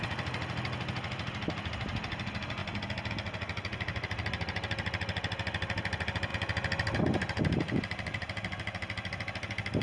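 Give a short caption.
2009 Suzuki GZ250's single-cylinder four-stroke engine starting and running at idle, with a few brief louder moments.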